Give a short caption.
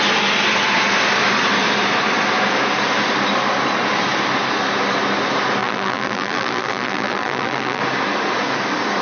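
Heavy diesel earthmoving machinery running.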